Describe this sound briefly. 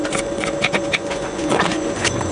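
Kitchen knife chopping garlic cloves on a wooden cutting board.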